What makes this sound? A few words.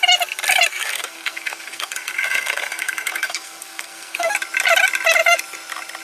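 screwdriver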